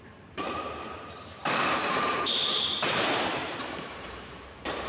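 Badminton rackets hitting a shuttlecock in a doubles rally: four sharp hits about a second apart, each echoing in a large hall.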